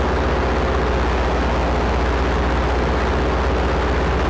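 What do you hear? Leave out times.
Paramotor engine and propeller running steadily in flight: a loud, constant drone with no change in power.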